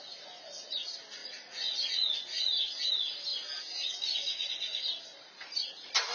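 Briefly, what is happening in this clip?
Ford Mustang engine started.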